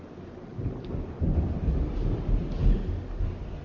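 A low, irregular rumbling that starts about a second in and builds; its source is unidentified.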